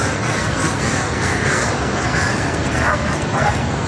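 Steady outdoor background noise, with a few faint short calls near the end.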